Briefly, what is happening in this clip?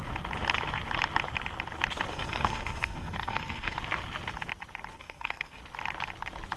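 Hardtail mountain bike riding fast down a dirt singletrack strewn with dry leaves: tyres crackling over the leaves and the bike rattling, with wind buffeting the microphone.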